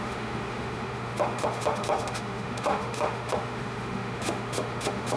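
Chef's knife dicing an onion on a cutting board: irregular knocks of the blade on the board, in short runs starting about a second in. A steady low hum runs underneath.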